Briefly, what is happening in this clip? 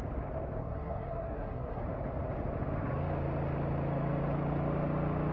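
Motor vehicle engine and road noise while travelling.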